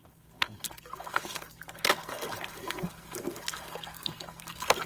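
A hand splashing and sloshing in shallow, muddy stream water while groping among rocks for snails, with a few sharp knocks, the loudest about two seconds in and again near the end.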